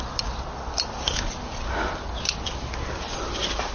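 Bonsai scissors snipping shoots and leaves on a maple during leaf thinning: a few short, sharp clicks, the loudest about one second and two seconds in.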